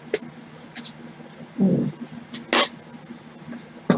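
1989 Score football cards being handled and sorted: scattered light clicks and scratches of cardboard, with a sharp snap about two and a half seconds in and another near the end.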